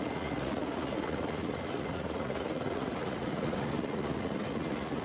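Steady, dense din of a large crowd as hundreds of trail runners set off past spectators, with a steady low rumble underneath.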